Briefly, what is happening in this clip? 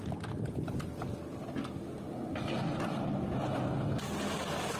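Excavator's diesel engine running while wet river stones knock and clatter.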